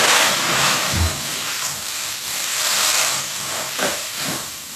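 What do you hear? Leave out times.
Soap-soaked sponge squeezed and wrung by hand over a tub of suds: wet squelching and fizzing foam in several surges, with a couple of soft low thumps.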